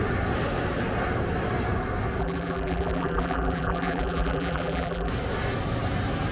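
Gas-fired ladle preheater burner firing an open flame, a loud, steady rushing noise of gas combustion and forced air.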